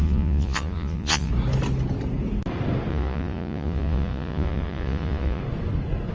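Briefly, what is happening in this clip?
An SUV's engine running low and steady as it crawls up steep rock.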